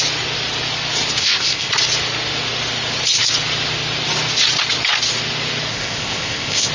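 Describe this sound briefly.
Paper sheets rustling and a plastic protractor being slid, set down and tapped on a worksheet.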